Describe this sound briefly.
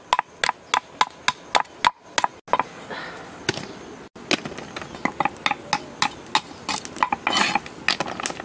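A cleaver chopping snail shells on a round wooden chopping block.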